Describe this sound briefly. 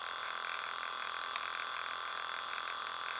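Homemade reed-switch motor running steadily at about 2500 RPM on 6 volts with an air-core coil (no metal core): a fast, even run of reed-switch clicks with the rotor spinning.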